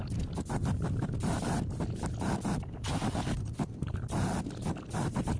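Airbrush hissing in short, repeated bursts as its trigger is pressed and released, over a steady low hum.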